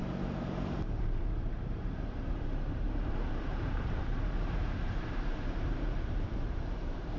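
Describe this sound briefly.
Steady outdoor rumble with a low hum.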